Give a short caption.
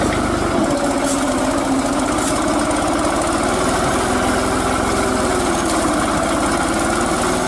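Diesel farm tractor engine running under load as it hauls a loaded sugarcane trailer up a muddy track, its note rising and falling and growing steadily louder as it draws near. A few short knocks stand out now and then.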